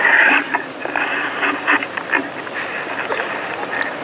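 Handling noise from a stand microphone being repositioned: a short loud burst of noise about half a second in, then scattered clicks and scraping.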